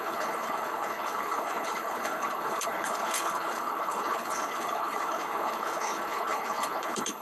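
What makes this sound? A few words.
carving gouge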